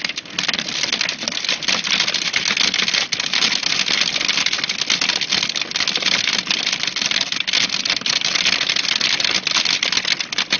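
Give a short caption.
Hailstorm: hailstones clattering against a window and its outer ledge in a dense, rapid run of clicks over a hiss of falling hail.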